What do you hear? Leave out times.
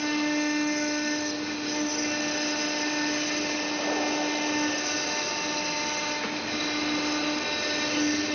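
CNC stone router spindle running with a steady whine as its engraving bit cuts into a marble slab, over a dense grinding hiss. The whine wavers and drops out briefly several times as the cut changes.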